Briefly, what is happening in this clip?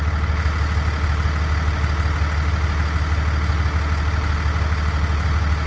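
2008 Peterbilt 335's 6.7-litre diesel engine idling steadily.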